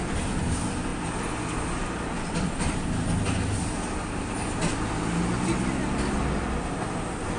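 Truck engine running steadily at low speed, heard inside the cab along with road noise.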